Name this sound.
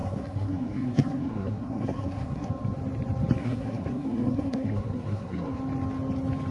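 machine hum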